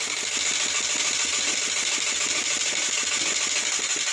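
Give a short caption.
Treadle sewing machine running fast with a rapid, even clatter, its balance wheel spinning a bobbin held on a screwdriver tip against it to wind thread tightly.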